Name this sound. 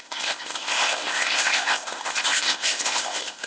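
balloons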